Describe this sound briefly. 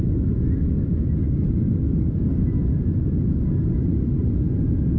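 Boeing 767-300ER's jet engines at takeoff thrust, heard inside the cabin over the wing: a steady deep roar through the takeoff roll, liftoff and initial climb, with a faint steady high whine.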